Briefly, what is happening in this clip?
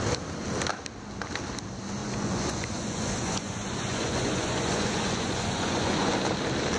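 Skateboard wheels rolling over wet asphalt, a hissing rumble that grows louder several times and drops off sharply, with a few sharp clacks of the board.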